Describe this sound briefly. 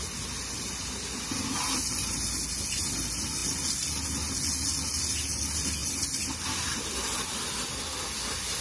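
High-pressure water jet from a hose nozzle spraying steadily against a car's body and wheels, rinsing it, its sound swelling and easing a little as the jet is moved over the panels.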